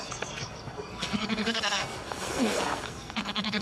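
Pygmy goats bleating: two quavering bleats of about a second each, one starting just over a second in and one near the end, with shorter falling calls between them.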